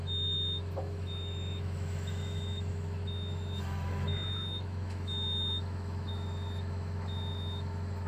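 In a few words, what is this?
excavator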